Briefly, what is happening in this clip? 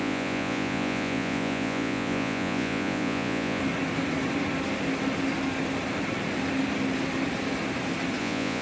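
Steady, loud whir and hum of spinning-mill machinery in a ring-frame hall, including ring spinning frames and a spindle-oil changing unit running.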